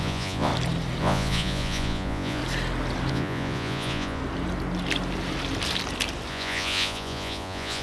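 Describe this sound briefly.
Hands swishing and rubbing green beans in a bowl of water, with irregular splashes and wet rustling of the pods.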